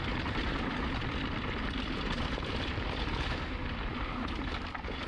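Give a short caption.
Downhill mountain bike ride on a dirt trail: steady wind rumble on the microphone, with tyres rolling and the bike rattling and knocking over bumps.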